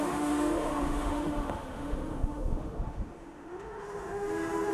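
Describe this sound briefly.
Twin electric motors (750KV) of a 2.35 m (94-inch) MHZ RC speedboat running at speed, a loud whine whose pitch wavers up and down with the throttle.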